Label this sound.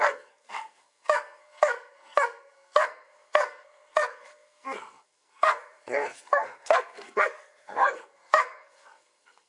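dog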